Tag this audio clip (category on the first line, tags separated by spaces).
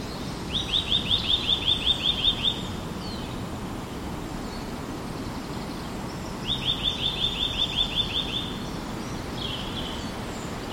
Soundscapes > Nature
natural-soundscape field-recording modified-soundscape sound-installation data-to-sound weather-data Dendrophone phenological-recording nature raspberry-pi